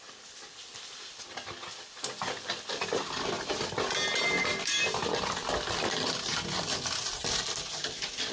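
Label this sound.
rustling leaves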